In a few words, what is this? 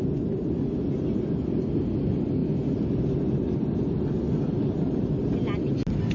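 airplane cabin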